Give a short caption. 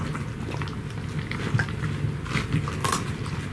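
Dogs, one of them a Pembroke Welsh corgi, chewing and biting raw cabbage leaves: irregular crisp crunches, some louder than others.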